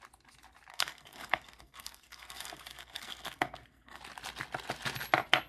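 Clear plastic zip-lock bag crinkling and crackling in the hands as it is pulled open, in irregular crackles that come thicker and louder in the second half.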